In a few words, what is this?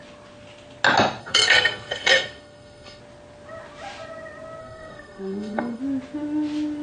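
dishes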